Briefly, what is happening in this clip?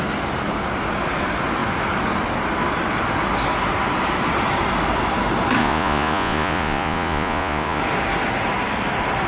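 Steady hum of city road traffic, with a few brief clicks and knocks.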